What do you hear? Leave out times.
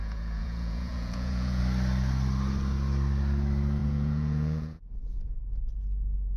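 Vauxhall Astra GTE 16v's 16-valve four-cylinder engine pulling away, its pitch rising slowly as the car gathers speed.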